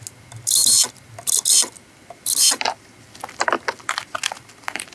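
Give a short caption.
Bosch cordless drill running, driving screws through a steel corner bracket into pine boards.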